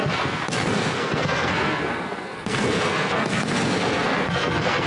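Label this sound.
fireworks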